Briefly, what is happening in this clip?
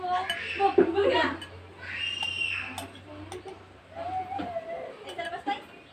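Voices talking, with a metal spoon clinking against a ceramic bowl.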